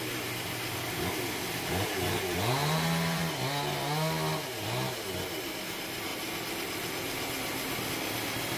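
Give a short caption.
A band sawmill cutting a hard acacia log.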